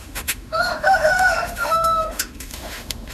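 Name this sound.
rooster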